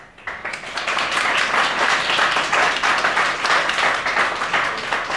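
Audience applauding: many hands clapping together. It comes in just after the start and eases off near the end.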